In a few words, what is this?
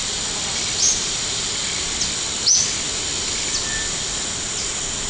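bird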